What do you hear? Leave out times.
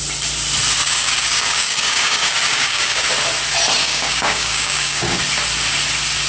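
A spoon clicks lightly in a bowl.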